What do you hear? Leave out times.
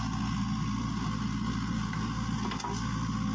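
Steady vehicle engine running sound, a dubbed-in engine effect rather than anything the plastic toys make.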